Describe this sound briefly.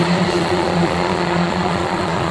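A steady mechanical rumble with a low droning hum, slowly growing louder, like a passing vehicle or machinery.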